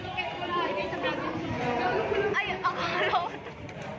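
Several young people's voices chattering at once, overlapping and indistinct.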